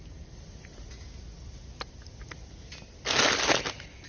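A knife cutting tomatoes on a steel plate: a few light clicks, then a short, louder scrape lasting about half a second, a little after three seconds in.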